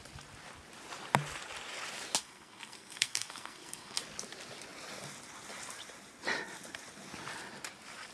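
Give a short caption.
Footsteps and brushing through pine-forest undergrowth: irregular crackles and snaps of twigs and dry branches.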